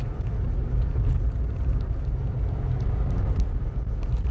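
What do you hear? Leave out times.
Steady low rumble of a car driving at road speed, heard from inside the cabin: tyre and engine noise with a few faint ticks.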